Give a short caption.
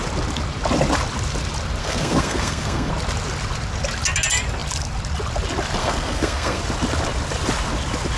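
Wind buffeting the microphone with a steady low rumble over shallow floodwater. Water splashes now and then as hands work at a blocked street drain and feet wade through the water.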